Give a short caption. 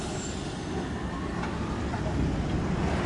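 Tosaden Kotsu streetcar running on its rails, the running noise growing steadily louder as the tram picks up speed.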